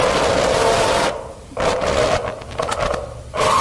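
Steady hiss of static from a television showing snow. It cuts out abruptly twice around the middle, once briefly and once for about a second.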